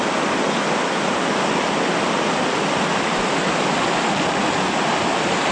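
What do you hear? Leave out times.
Steady rush of a creek's flowing water, an even unbroken wash.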